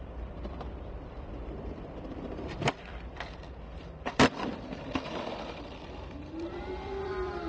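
Skateboard wheels rolling with a steady rumble, broken by two sharp board cracks about two and a half and four seconds in, the second the loudest, and a smaller knock just after. Near the end a wavering pitched sound comes in over the rolling.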